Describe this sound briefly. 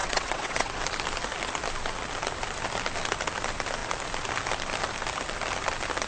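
Heavy rain falling steadily: a dense, even patter of many drops.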